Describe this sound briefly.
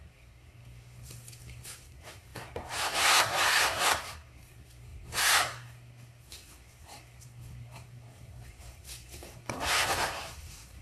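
Foam pads rustling and rubbing as they are handled and pressed onto the cardboard frame.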